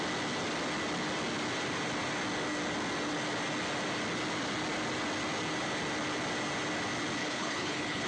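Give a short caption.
Electric motor and propeller of a Bixler 3 foam FPV plane running at a steady throttle: a constant low hum and a high whine over heavy wind rush, heard through the onboard camera's microphone.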